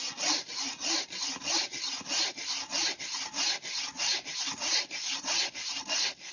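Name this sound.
saw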